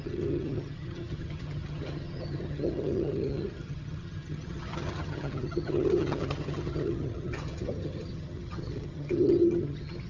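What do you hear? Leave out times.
Domestic pigeons cooing over and over, several birds overlapping, over a steady low rumble.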